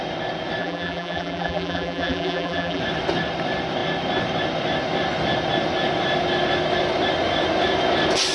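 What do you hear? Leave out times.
Freightliner Class 66 diesel locomotive running under power with its EMD two-stroke V12 engine, hauling a train of hopper wagons; its steady engine note grows louder as it approaches.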